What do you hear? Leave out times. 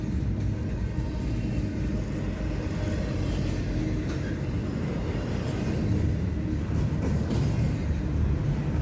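Double-stack intermodal freight train rolling past close by: a steady, loud rumble of the cars on the rails, with occasional clacks of the wheels.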